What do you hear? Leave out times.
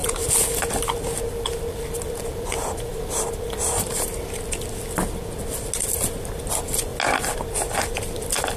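Pen writing and tapping on a paper planner, with pages being handled and turned: scattered small clicks, scratches and paper rustles. A faint steady hum runs underneath.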